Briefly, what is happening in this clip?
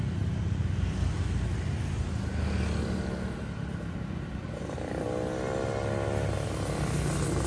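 Steady night street traffic of cars and motorbikes passing, with engines running and tyres on the road.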